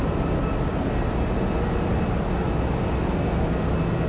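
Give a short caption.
Steady drone of a ship's engine room: running machinery blending into one constant, fairly loud noise with a low hum underneath.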